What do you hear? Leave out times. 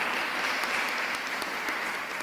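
Congregation applauding.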